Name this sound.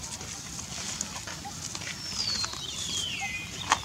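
animal call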